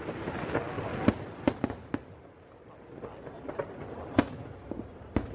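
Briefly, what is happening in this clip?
Aerial fireworks shells bursting: sharp bangs and pops at irregular intervals over a steady background din.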